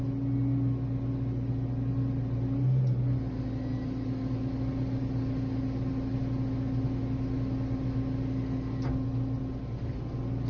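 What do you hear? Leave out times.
Excavator with a hydraulic grapple saw attachment: the diesel engine and hydraulics run with a steady hum that breaks off and returns several times. A few sharp knocks come as the grapple works against the trees.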